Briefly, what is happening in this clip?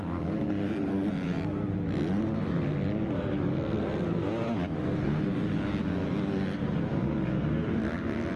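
Several motocross bike engines revving hard, their pitch rising and falling and overlapping as the bikes race by.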